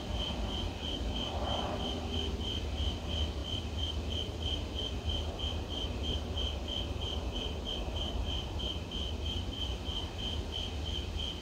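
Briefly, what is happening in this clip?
Crickets chirping at night in a steady, even pulse.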